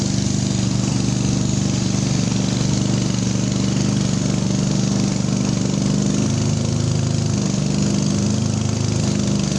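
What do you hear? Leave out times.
Small boat engine running steadily, pushing the boat upriver: an even, low, droning note.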